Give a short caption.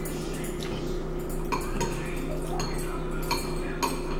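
Metal forks clinking and scraping against ceramic bowls while eating spaghetti and meatballs: scattered sharp clinks.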